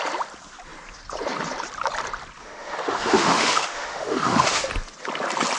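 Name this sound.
water splashing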